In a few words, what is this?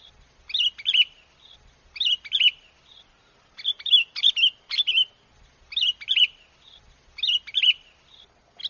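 bulbul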